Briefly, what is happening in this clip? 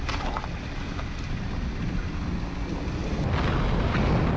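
Wind buffeting the microphone of a camera mounted low on the outside of a car, over the rumble of tyres rolling on a dirt road.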